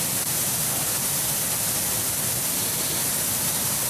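Steady, even hiss of room tone and recording noise, with no other sound.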